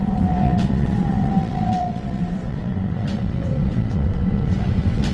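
Stockholm A35 tram's electric traction drive whining with a steadily falling pitch as the tram slows, over a steady low running rumble, with a few sharp clicks from the wheels and car body.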